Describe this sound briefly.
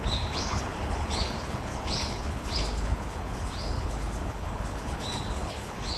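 A small bird chirping.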